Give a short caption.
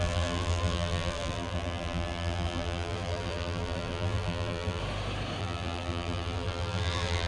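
T. Charoen Karnchang 2017 tracked rice combine harvester running steadily with a continuous low engine drone.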